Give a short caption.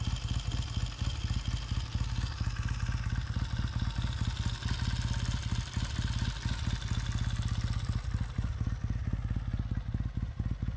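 Freshly rebuilt 1969 Triumph T100C's 500 cc parallel-twin engine idling steadily after a cold start, its firing beat even throughout.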